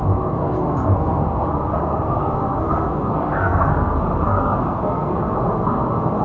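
Steady low rumble of outdoor city background noise.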